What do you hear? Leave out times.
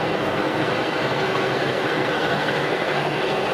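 Metal lathe running steadily while its cutting tool takes a facing cut across an arbor press daisy wheel. It makes an even mechanical running noise with a few held tones.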